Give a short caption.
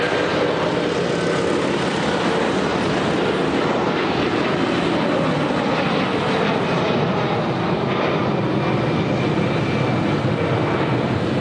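Twin jet engines of an Airbus A330 at takeoff power.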